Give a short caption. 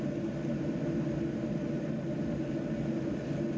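Steady cabin hum of a Boeing 737-700 taxiing, its CFM56-7B engines at idle power, with a few fixed low tones over an even rush of air.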